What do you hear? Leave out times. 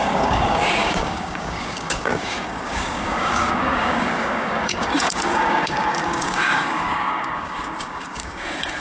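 Ice tools (CAMP ice axes) being swung and planted into waterfall ice.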